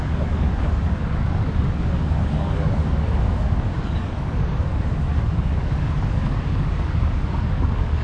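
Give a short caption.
Steady city road traffic: cars running along a multi-lane avenue, heard as a constant low rumble with no single vehicle standing out.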